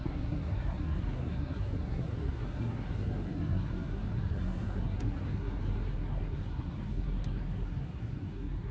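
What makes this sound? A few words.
vehicle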